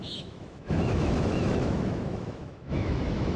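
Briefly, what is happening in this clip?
Ocean surf washing onto a beach.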